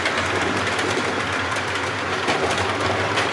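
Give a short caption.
Model trains running on the layout's track.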